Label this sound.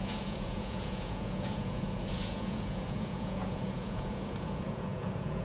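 griddle sizzle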